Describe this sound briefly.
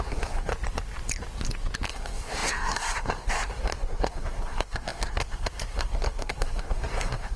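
Crunching and chewing of a green-coated ice cream bar with a crumb-studded shell, a dense run of crackles and mouth clicks, over a steady low hum.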